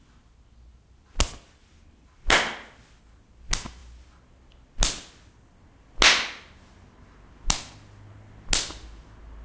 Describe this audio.
Slapping Face OWI
slapping someone or clap
indoors, or, outdoors, skin, slap